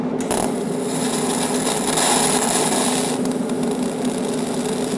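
TIG welding arc on reverse polarity (DCEP) struck with a sharp crack about half a second in, then hissing steadily for about three seconds before dropping to a softer hiss. The arc is melting the end of a pure tungsten electrode into a ball against a brass plate, over the steady hum of the welder.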